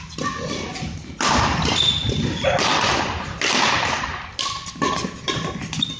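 Badminton rally: rackets striking the shuttlecock several times, roughly a second apart, each sharp hit ringing in the echo of a sports hall, with shoes squeaking and feet thudding on the court floor.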